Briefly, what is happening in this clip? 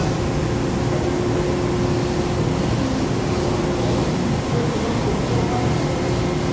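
Komo VR510 Fusion 5-axis CNC router running: a steady machine noise with a constant hum.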